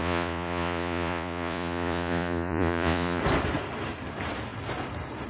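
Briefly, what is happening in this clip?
A chain of matchsticks flaring and burning one after another.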